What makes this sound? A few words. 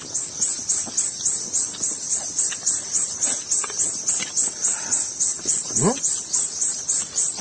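insect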